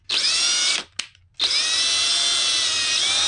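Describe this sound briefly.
Ryobi cordless drill boring out the undersized filament alignment holes in a 3D-printed plastic part, run in about six short bursts with the motor pitch rising and falling as it spins up and slows. Light handling clicks of the plastic parts come before the first burst.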